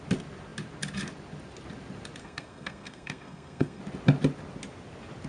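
Irregular small clicks and taps of a screwdriver and fingers on the plastic and metal parts of a Canon PowerShot S2 IS camera being taken apart, with a louder cluster of clicks about three quarters of the way through.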